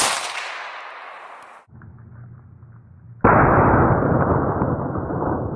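Two rifle shots about three seconds apart, each a sharp crack followed by a long echo that dies away through the forest.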